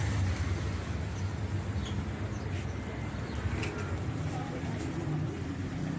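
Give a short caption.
Steady low rumble of background vehicle traffic, with a few faint clicks.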